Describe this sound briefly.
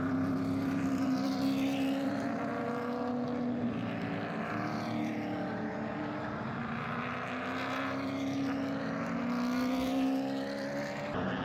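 A field of super late model stock cars' V8 engines running laps of a short oval, several engine notes rising and falling over one another as cars accelerate and pass.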